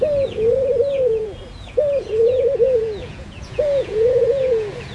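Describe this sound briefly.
Collared dove cooing.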